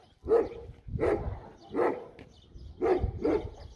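A dog barking repeatedly, about five short barks spread over a few seconds.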